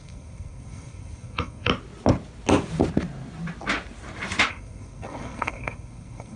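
A dog biting into an icicle: about six sharp cracks of the ice snapping come in quick succession between about one and a half and three seconds in, the loudest near the end of the run, followed by softer crunching and licking of the broken pieces.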